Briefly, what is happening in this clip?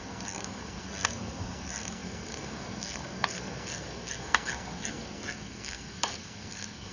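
Socket ratchet clicking in short runs as it is swung back and forth, backing out the engine's timing cover bolts.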